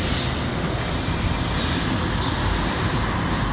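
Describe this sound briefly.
Outdoor ambience.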